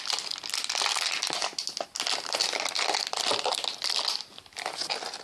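Crinkly packaging handled and crumpled by hand: a dense, high crackle that stops briefly a few times.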